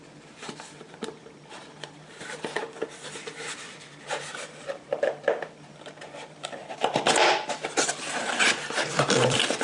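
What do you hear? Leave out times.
A small cardboard accessory box being opened and its contents handled.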